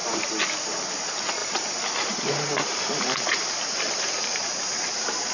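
Steady high-pitched chorus of insects, with a few faint clicks.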